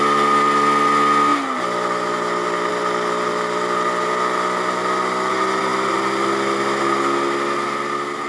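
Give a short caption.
Zontes G1X 125's single-cylinder engine under way, heard from the rider's seat.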